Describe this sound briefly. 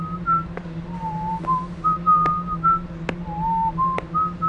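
A person whistling a slow, stepping tune over a steady low drone, with several sharp clicks scattered through it.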